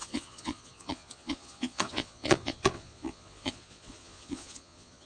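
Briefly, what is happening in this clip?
A pig grunting at feeding time, among scattered footsteps and knocks.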